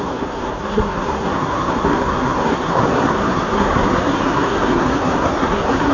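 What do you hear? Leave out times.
A small rocky creek running over low cascades: a steady rush of water that grows louder as the trail draws near it.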